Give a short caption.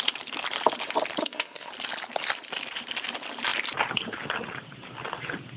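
Clear plastic packaging bag crinkling and rustling as it is pulled open by hand.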